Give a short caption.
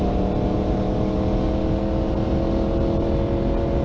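Yamaha R1 inline-four engine through a Graves aftermarket exhaust: it idles steadily.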